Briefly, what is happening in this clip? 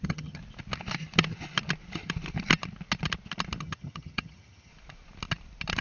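Handling noise from a hand-held action camera in its housing: irregular clicks and knocks over a low rumble, as the camera swings about in the open air.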